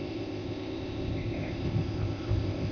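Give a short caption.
Two hermetic refrigerator compressors running together with a steady hum, pumping against a discharge pipe held shut by a finger to test their compression. A few sharp clicks break in.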